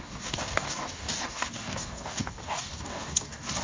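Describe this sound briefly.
Steps crunching in snow: many short, irregular crunches. Dogs playing in the snow are the likely source.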